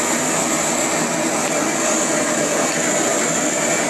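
Steady machinery noise with a constant high whine.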